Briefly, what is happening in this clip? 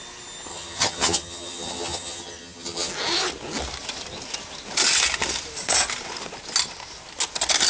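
Irregular sharp clicks and clattering, as of small hard objects being handled.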